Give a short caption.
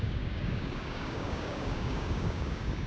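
Strong wind buffeting the microphone in a steady low rumble, over ocean surf washing on the shore.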